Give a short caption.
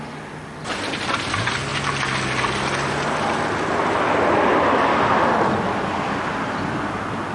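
Car engine and road noise from a moving vehicle, with the engine note shifting as it drives.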